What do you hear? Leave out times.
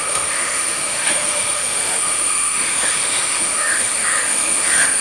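A pot of rice boiling hard on a gas burner makes a steady hiss.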